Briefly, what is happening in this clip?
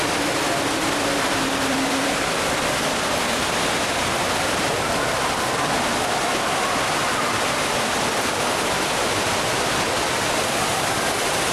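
Steady rush of a large indoor waterfall, an even noise of falling water that holds constant, with faint distant voices under it.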